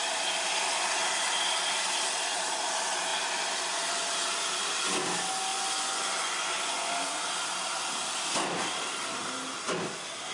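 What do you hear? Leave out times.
Steam locomotive hissing steadily with steam.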